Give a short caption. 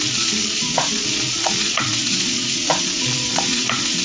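Chopped onions hitting hot oil and sizzling in a pan.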